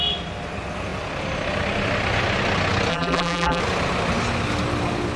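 Road vehicle noise: an engine running under a wash of traffic noise that swells louder for a couple of seconds as a vehicle goes past. A brief high tone sounds near the start.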